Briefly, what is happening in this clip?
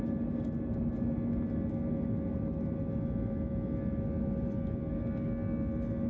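Airbus A320-200's twin jet engines at takeoff power, heard inside the cabin over the wing: a loud steady rush with several steady whining tones through the takeoff roll and liftoff.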